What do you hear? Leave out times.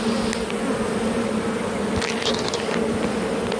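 Honeybees from an open hive buzzing as a steady hum, with a few light clicks scattered through it.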